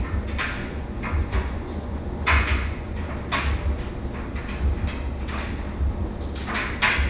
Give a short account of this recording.
Dryer sound, Binaural recordings, Sony PCM D100+ Soundman OKM II